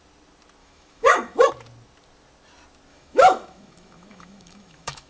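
A dog barking three times: two quick barks about a second in, then a single bark a couple of seconds later. Faint computer keyboard clicks sit underneath.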